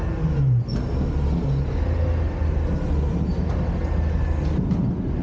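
Front-loader garbage truck's diesel engine running steadily as the truck moves, a continuous low rumble with a brief dip about half a second in.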